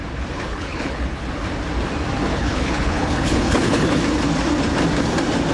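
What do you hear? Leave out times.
Norfolk Southern diesel locomotives hauling a freight train pass close by. The engines grow louder as they approach.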